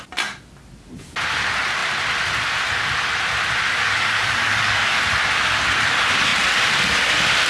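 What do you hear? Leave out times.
HO scale model freight train rolling along sectional track: a steady rattling hiss of small wheels on rail that swells and fades as the train passes.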